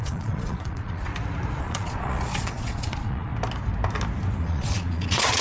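Scattered light clicks and knocks of hand tools and engine parts being handled, with a short, louder rattle near the end, over a steady low hum.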